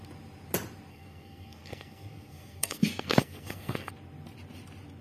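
Handling clicks and knocks on a dead active speaker: a single sharp click about half a second in, then a cluster of clicks and knocks a little past the middle as its plug and buttons are tried. The speaker itself gives no sound, as it is not working.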